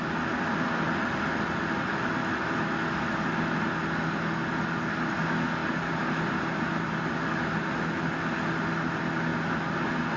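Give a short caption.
Single-engine light aircraft's piston engine and propeller droning steadily in cruise, heard from inside the cabin, with rushing airflow.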